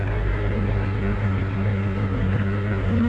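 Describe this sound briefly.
Diesel engine of a CAT tracked hydraulic excavator running steadily under working load while it digs sand and swings to dump into a trolley, its pitch shifting a little as it works.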